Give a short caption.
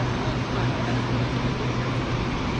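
Steady low hum of an electric commuter train standing at a station platform, over a constant noisy platform ambience.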